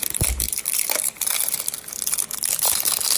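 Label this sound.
cellophane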